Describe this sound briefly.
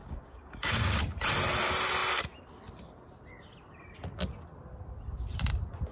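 Cordless drill-driver backing out the screws of a hatch cover on a boat deck, running in several short bursts.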